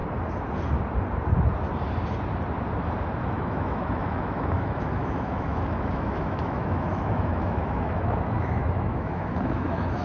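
Steady rushing noise with a low, uneven rumble underneath, with no clear single event.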